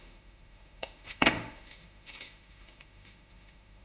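Small side cutters snipping a resistor's wire leads: two sharp snips about a second and one and a half seconds in, then a few faint ticks of handling.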